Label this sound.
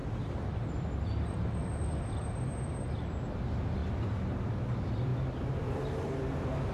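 traffic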